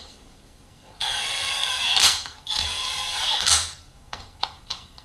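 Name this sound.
electric ratchet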